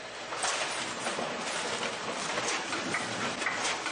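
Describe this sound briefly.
Automated apple bagging line, a NEWTEC weigher feeding an Automated Packaging Systems SPrint Revolution pouch bagger, running: continuous mechanical clatter full of sharp clicks and short hisses, with a brief high tone repeating through it.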